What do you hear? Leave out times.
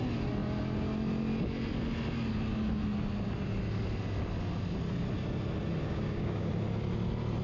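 Honda Hawk motorcycle's engine running at road speed through a series of bends, its revs rising and falling as the rider rolls the throttle on and off, over a steady rush of wind.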